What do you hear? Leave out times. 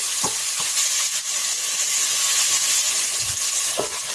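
Chopped red onion sizzling steadily in hot oil in an aluminium pot, stirred with a wooden spoon that scrapes and taps against the pot.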